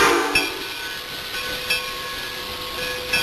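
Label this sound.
steam train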